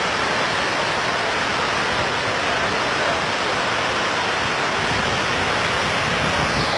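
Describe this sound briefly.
Muddy floodwater torrent rushing past in a steady, unbroken roar of churning water.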